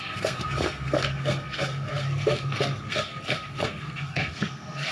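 A metal spoon stirring marinated paneer cubes in a bowl, with repeated light clicks and scrapes of the spoon against the bowl about three times a second and one louder knock near the end.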